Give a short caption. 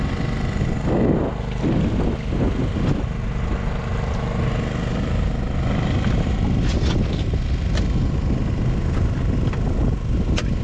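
A boat's engine runs steadily throughout, with many short knocks and thumps over it from fish and gear being handled on the deck.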